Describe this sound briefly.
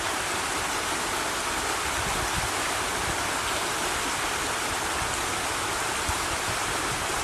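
River rapids: fast water rushing steadily through a shallow, broken stretch of the River Wye, a continuous even hiss. A few brief low thumps sound under it.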